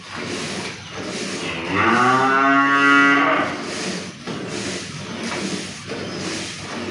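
A cow moos once, a long call about one and a half seconds in that rises at first and then holds. Under it, milk squirts rhythmically into a part-full metal bucket as the cow is milked by hand.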